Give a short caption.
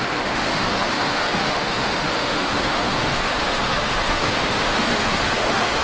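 Stream water rushing steadily and loudly, an unbroken rush of running water.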